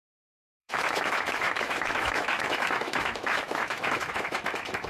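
Dead silence for about a second, then an audience applauding: a dense patter of many hands clapping that fades away toward the end.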